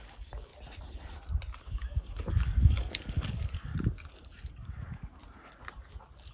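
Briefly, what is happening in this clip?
A lion cub chewing and tearing at a raw carcass, with many small clicks and crunches of teeth on meat and bone.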